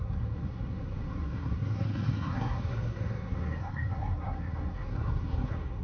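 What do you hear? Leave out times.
Street traffic.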